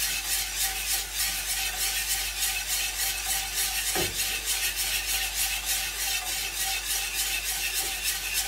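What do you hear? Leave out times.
A spatula scraping steadily round the bottom of a saucepan, continuously stirring a custard cream that is slowly starting to thicken on the heat.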